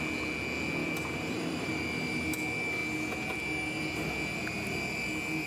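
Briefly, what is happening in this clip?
Plastic straw extruding line running: a steady machine hum with a constant high whine over a lower drone, and a couple of faint ticks.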